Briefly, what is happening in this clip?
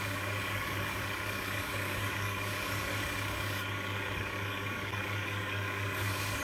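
Optician's hand edger running steadily, its abrasive wheel grinding the edge of a plastic eyeglass lens held against it by hand, over a constant motor hum.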